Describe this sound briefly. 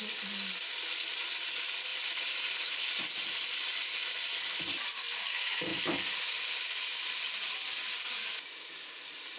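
Onions and tomatoes sizzling in hot oil in a pot.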